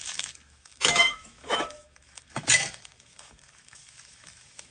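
Hot oil sizzling in a carbon steel fry pan, cutting off about half a second in, then three sharp ringing clinks of metal cookware, as a utensil knocks against the pan.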